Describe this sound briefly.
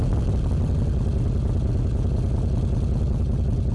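Harley-Davidson Fat Boy S's 1800 cc Twin Cam V-twin, breathing through Screamin' Eagle twin mufflers, is started.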